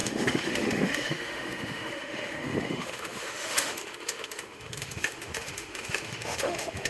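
Small plastic toy truck's wheels rolling on a concrete driveway under a rider, a rattling rumble with scattered clicks that fades as the truck rolls away.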